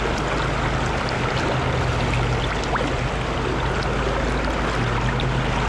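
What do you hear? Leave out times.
Steady rush of flowing river water, with a low steady rumble underneath.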